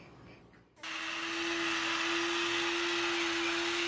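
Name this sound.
motor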